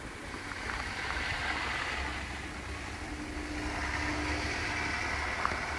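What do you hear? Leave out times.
A car driving slowly along a snow-covered street.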